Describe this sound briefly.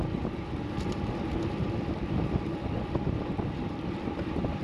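Wind rushing over a bicycle-mounted action camera's microphone, with tyre and road noise from a road bike riding at about 20 mph.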